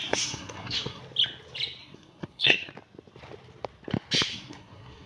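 A cage of budgerigars chirping and chattering: a run of short, high calls coming at irregular intervals, with a few sharp ticks among them.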